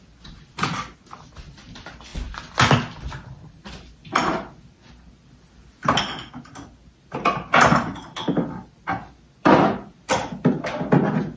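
Seasoning jars and containers being taken down from a kitchen shelf and set on the counter: a string of separate knocks and clatters of varying loudness, with short gaps between them.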